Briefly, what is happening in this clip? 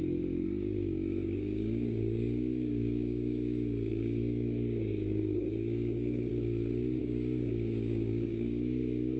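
Quad bike engine, heard close from the rider's position, running with the revs rising and falling repeatedly.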